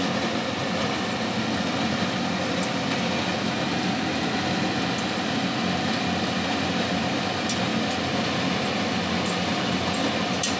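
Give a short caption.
A steady hum and hiss in the kitchen while popcorn kernels heat in oil in a lidded stainless steel pot.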